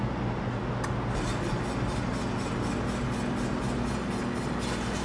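Electric deli meat slicer running with a steady motor hum while a roast porchetta is sliced on it. A fast, even ticking joins about one and a half seconds in.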